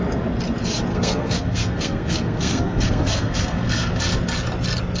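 Hand socket ratchet clicking steadily, about four clicks a second, as it turns a bolt tight on a steel wall-mount bracket.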